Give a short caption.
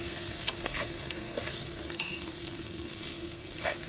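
Long steel spoon stirring thick khichdi in a metal pot: scattered scrapes and taps of the spoon against the pot over a steady hiss.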